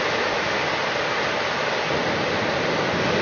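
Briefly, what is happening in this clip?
Small sea waves breaking and washing over a sandy, rocky shore: a steady, even rush of surf.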